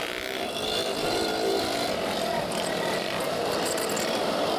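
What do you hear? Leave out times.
Several 115 cc automatic scooter engines revving together at race speed, their overlapping pitches rising and falling as the bikes ride along the track.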